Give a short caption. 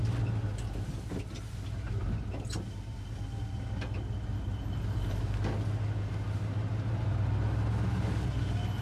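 A truck engine running as the truck moves slowly through snow, its rumble rising and falling with load, with several sharp knocks along the way.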